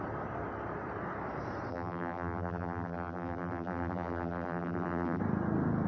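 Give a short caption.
Motorcycle engine running while riding through city traffic, under a steady rush of wind and road noise.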